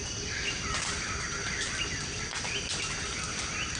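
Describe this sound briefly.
Forest ambience.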